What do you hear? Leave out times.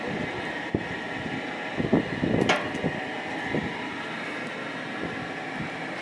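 Small pot forge burning hard under forced air: a steady rush from an electric blower with a faint motor whine, over the dense crackle of the burning fuel and a few sharp snaps.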